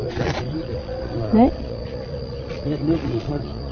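An insect chirring in one steady high tone throughout, with a brief burst of noise near the start.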